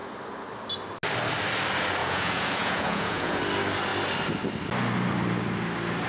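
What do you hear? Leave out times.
Road traffic: motor vehicles running past.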